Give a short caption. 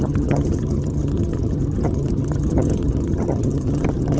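Steady rush of wind on the microphone and tyre noise from a bicycle rolling along a rough lane, with frequent small clicks and rattles as the bike jolts over the surface.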